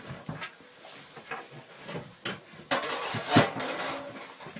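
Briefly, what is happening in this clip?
A dog rolling and squirming on a wooden sauna bench: many scattered knocks, scrapes and scratches of its claws and body on the boards.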